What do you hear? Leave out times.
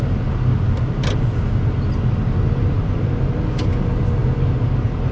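Tractor engine running steadily, heard from inside the cab as a low drone.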